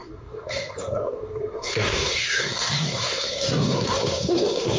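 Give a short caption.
Water from a kitchen tap running into a stainless steel sink while things are rinsed by hand.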